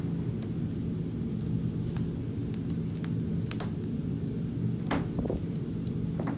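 A heavy EPDM rubber roof membrane and the OSB board bonded to it being handled, with a few sharp clicks and knocks over a steady low rumble. The rubber sheet flexes and the board lifts and drops, the board still held by the spray contact adhesive.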